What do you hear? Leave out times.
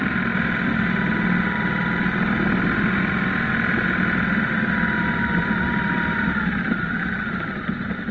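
BMW R1150GS air/oil-cooled boxer twin engine running on the road.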